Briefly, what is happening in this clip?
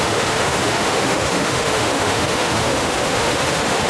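Mountain stream water rushing over rocks in small cascades: a steady, unbroken rush of water.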